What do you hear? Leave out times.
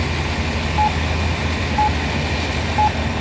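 Accessible pedestrian signal at a crosswalk sounding its wait tone.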